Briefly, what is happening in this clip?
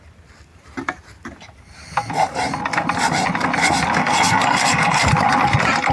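Old Petter diesel water-pump engine being hand-cranked: a fast mechanical clatter of the crank and moving parts, coming in spells.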